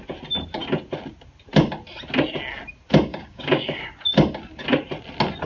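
Sharp joint cracks from manual chiropractic adjustment of the shoulder (AC) and sternoclavicular joints: three loud cracks about 1.3 seconds apart, with softer clicks between.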